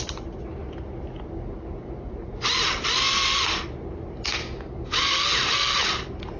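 Black+Decker cordless electric screwdriver motor run twice in short bursts of about a second each, whirring and then winding down in pitch. Sharp clicks come near the start and between the two runs.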